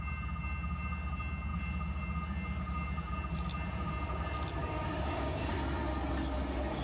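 BNSF diesel freight locomotive passing close by with a deep engine rumble, then autorack cars rolling past with steady rushing wheel-and-rail noise and light clicking from about four and a half seconds in.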